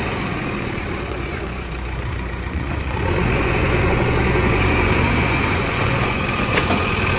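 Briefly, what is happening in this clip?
JCB 3DX Xtra backhoe loader's diesel engine running under load as the front loader bucket digs into and lifts soil.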